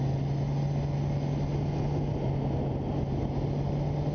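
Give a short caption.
A motorcycle engine running under way, heard from on the bike with wind rushing over the microphone.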